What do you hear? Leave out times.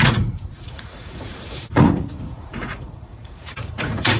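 A few short knocks and clicks.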